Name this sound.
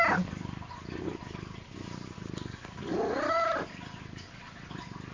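cat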